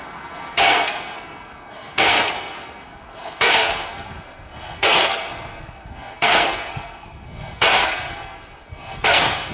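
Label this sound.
pile driver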